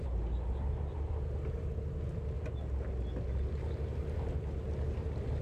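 Heavy earthmoving machine's diesel engine running loud and steady under load, with a low rumble and scattered clanks and rattles.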